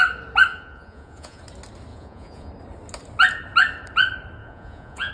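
An animal's short, high, sharp calls in quick runs of three: one run at the start, another about three and a half seconds in, and a single call near the end.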